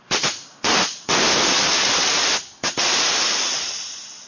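Nitrous oxide purge valve blowing off in sharp hissing bursts: two short blasts, a long spray, a brief blip, then a second long spray that fades away. The system is being purged to clear the feed line.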